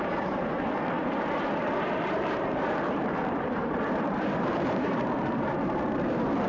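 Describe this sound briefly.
Jet engine noise of F-16 Fighting Falcon fighters flying past: a continuous rushing sound with slowly shifting pitch.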